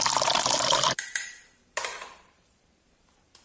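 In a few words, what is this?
liquid pouring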